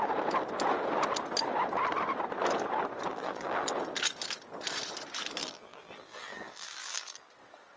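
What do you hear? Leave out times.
Via ferrata carabiners clicking and clanking on the steel safety cable and its anchor as they are moved along and clipped past, a string of sharp metal clicks.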